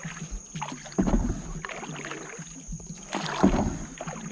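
Small wooden boat being paddled on a calm river: two paddle strokes through the water, about a second in and again near three and a half seconds.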